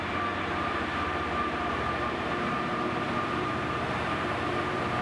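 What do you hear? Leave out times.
DB Cargo Class 66 diesel locomotive, its EMD two-stroke V12 engine running, hauling a freight train of flat wagons as it approaches and passes close by. A steady whine sits over the engine and wheel noise.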